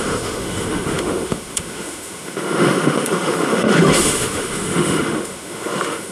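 Rustling and rubbing handling noise as a sweater sleeve and arm brush against a body-worn camera while a fishing rod is worked, swelling and fading, loudest about three and a half seconds in, with a few sharp clicks.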